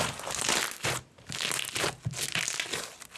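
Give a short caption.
Hands stretching, folding and squeezing a thick, bead-filled slime, making sticky crackling sounds.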